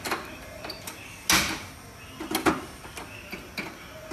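Kitchen utensils knocking and clattering at the stove: one loud sharp knock about one and a half seconds in, with lighter clicks and knocks scattered around it.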